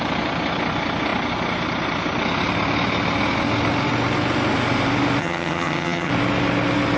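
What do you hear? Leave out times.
Heavy three-axle truck's diesel engine running at low revs as the truck pulls out from under its raised body and moves slowly.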